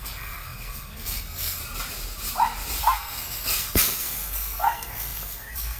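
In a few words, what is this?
animal call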